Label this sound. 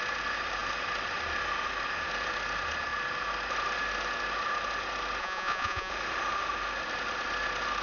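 hammer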